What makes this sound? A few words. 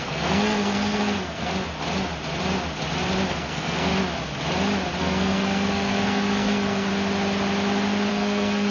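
jeep engine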